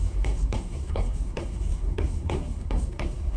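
Chalk in a holder writing a word on a green chalkboard: a quick series of short, faint strokes and taps, about three a second.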